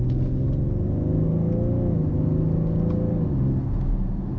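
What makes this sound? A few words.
car engine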